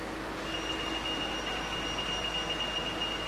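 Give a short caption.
Steady drone of vehicle engines running at a standstill.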